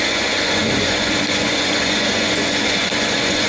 Sound effects > Other mechanisms, engines, machines
Old washing machine from the 90s, Bosch WFA2070.
The entire washing process, from start to finish Tascam DR680 Mk2 and four microphones - Rode NT4, Placed close to the washing machine door - AKG C1000S, Placed at the top of the washing machine - First pickup microphone, Placed inside the detergent container - Second pickup microphone, Placed on the mechanical controller I removed the top cover of the washer for better sound By the way, This washing machine is 30 years old and has never broken down, it still works perfectly.
Machine, Home, Washer, Mechanism, Machinery